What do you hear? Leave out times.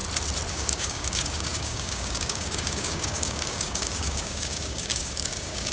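A large dry leaf on a stick scraping and rustling over rough pavement in small crackly rattles, over a steady low rumble.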